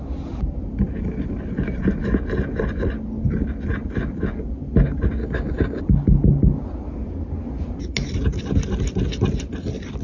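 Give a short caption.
A metal spoon stirring thick sugar glaze in a glass bowl, scraping and clinking against the glass.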